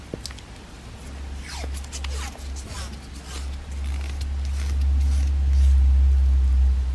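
Red plastic tape being pulled off its roll in a few short zipping rips, under a low rumble that builds and is loudest in the second half.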